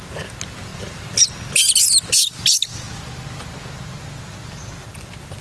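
Infant macaque squealing: four or five short, shrill, wavering cries in quick succession about one and a half seconds in, lasting about a second and a half.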